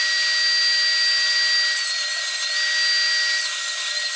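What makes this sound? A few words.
sander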